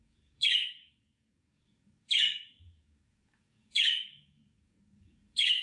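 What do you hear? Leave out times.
Budgerigar (budgie) chirping.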